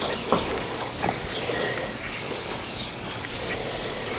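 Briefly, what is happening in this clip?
A horse eating hay outdoors.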